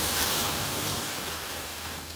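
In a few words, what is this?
wind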